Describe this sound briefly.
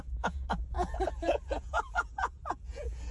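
A woman laughing hard in rapid, breathy bursts, over a steady low rumble.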